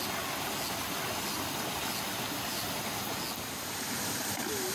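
A river flowing steadily, an even rush of water, with a couple of sharp clicks near the end.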